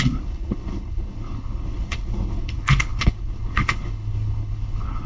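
Key Tronic parallel ASCII keyboard with foam-and-foil pad key switches being typed on: scattered keystroke clicks, one or two at a time with pauses between, over a faint steady hum.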